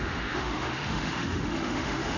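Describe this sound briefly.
Motocross bike engines running hard, their pitch rising and falling as the riders work the throttle.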